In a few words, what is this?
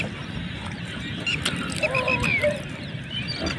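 cow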